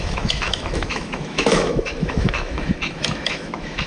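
Riverside hybrid bicycle's drivetrain clicking and creaking under hard pedalling uphill, with irregular sharp clicks from the chain and gears.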